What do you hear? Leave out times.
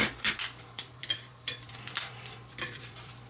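Crisp corn tortilla chips being snapped by hand into half-inch pieces, giving a series of short, sharp cracks at an irregular pace.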